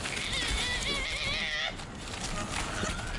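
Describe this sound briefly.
Two male koalas fighting in a tree, screaming with wavering, squealing cries.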